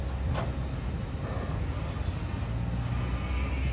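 Diesel engine of a Hyundai crawler excavator running with a steady low rumble as the machine works its boom on a sand pile.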